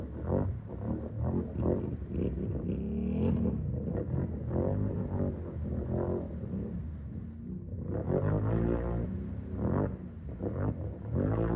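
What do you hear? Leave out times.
Can-Am Renegade XMR 1000 ATV engine revving hard in deep mud and water, the revs rising and falling again and again, with water and mud splashing around the churning tires.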